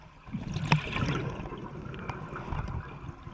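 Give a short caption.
Scuba diver breathing through a regulator underwater.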